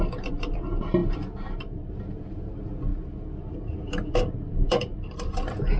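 Light clicks and metallic clinks of a toilet flapper chain and its clip being handled inside the tank. A few sharp clicks come at the start, then a quieter stretch, then a quicker run of clicks in the second half.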